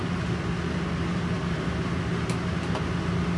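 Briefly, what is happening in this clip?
A steady low machine hum runs throughout. Scattered light clicks and knocks come from a hand screwdriver driving screws into a flat-pack cabinet's drawer-runner mounts and from the panel being handled.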